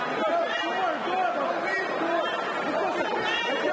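Fight crowd shouting and calling out, many voices overlapping at once.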